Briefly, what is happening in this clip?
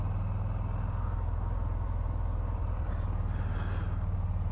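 Harley-Davidson motorcycle engine running while riding, a loud low exhaust note mixed with wind noise on the helmet-mounted microphone.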